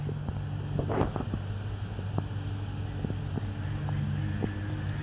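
Steady low machine hum, like a motor running, with a few light clicks and a short rustle about a second in.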